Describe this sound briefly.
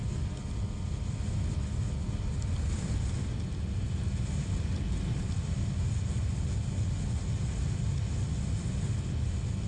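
Honda Biz's small single-cylinder four-stroke engine heard from the rider's seat. It is low and quiet while rolling slowly in traffic.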